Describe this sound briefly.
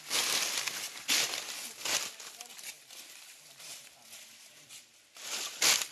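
Several people walking on dry leaf litter and twigs, each step crunching and rustling irregularly.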